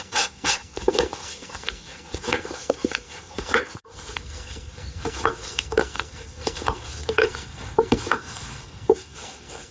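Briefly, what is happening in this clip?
A long, thin wooden rolling pin rolling dough out on a wooden board: irregular wooden clacks and knocks as the pin is rolled and shifted, with the rub of the pin over the dough.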